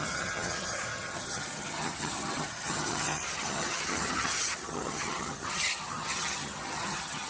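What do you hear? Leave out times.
Kärcher electric pressure washer running steadily, its motor giving a constant whine under the hiss of the high-pressure water jet spraying a pickup's tyres and body.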